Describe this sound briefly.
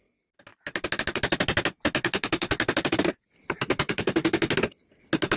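Carving chisels and a gouge being tapped into a wooden board.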